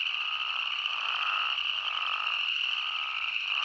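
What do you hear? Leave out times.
Chorus of spadefoot toads.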